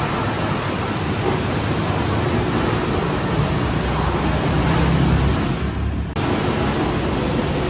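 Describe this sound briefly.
High-pressure washer jet spraying water onto a car's underbody.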